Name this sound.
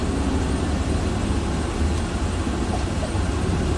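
traffic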